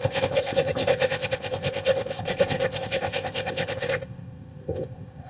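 Small wire brush scrubbing quickly back and forth on a screw terminal in an air conditioner's outdoor unit, cleaning up the electrical contact. The fast, even strokes stop suddenly about four seconds in.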